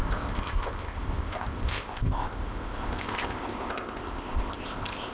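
Wind rumbling on the microphone over water washing at the shore, with a few scattered small clicks and a short low sound about two seconds in.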